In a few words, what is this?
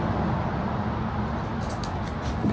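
traffic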